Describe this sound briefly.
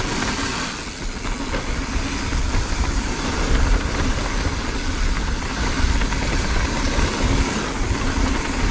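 Mountain bike descending a dirt singletrack: wind rushing over the camera microphone, with the knobby tyres rolling and rattling over the dirt.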